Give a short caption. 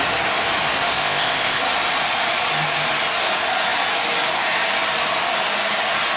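LNER Class A4 Pacific No. 60009 Union of South Africa standing with steam blowing off from its safety valves: a loud, steady hiss.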